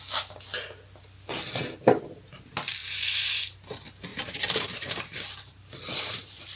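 Stiff paper rustling and scraping as crushed match-head powder is tipped off a folded sheet into a ceramic mortar, with a sharp knock about two seconds in and a longer sliding hiss a little after. A faint low steady hum runs underneath.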